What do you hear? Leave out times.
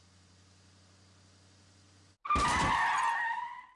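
Car's engine and road hum heard through a dash cam inside the cabin at about 20 mph.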